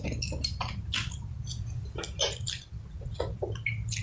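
Close-miked chewing of a soft mouthful of mashed potato: scattered wet mouth clicks and smacks, several a second, over a low steady hum.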